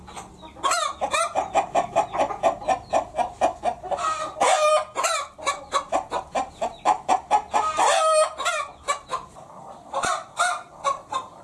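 Domestic hen cackling, the 'petok-petok' call: a fast run of loud repeated clucks, broken twice by longer drawn-out notes, thinning out near the end.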